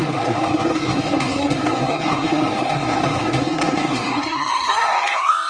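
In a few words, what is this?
drums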